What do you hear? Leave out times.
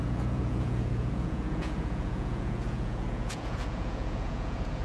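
Interior of a Solaris Urbino 18 III articulated city bus under way.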